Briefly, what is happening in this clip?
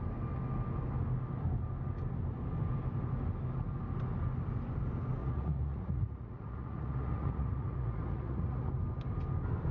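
Car driving at highway speed, heard from inside the cabin.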